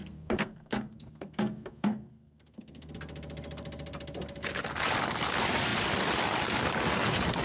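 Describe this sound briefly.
A screwdriver banging hard on a Jeep YJ Wrangler's engine computer (ECM), a quick run of sharp knocks.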